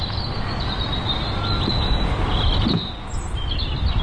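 Small birds chirping over steady outdoor background noise, with a sharp knock about three seconds in.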